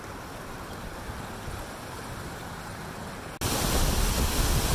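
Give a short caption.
Rushing water of a river running over rock ledges and down a dam spillway.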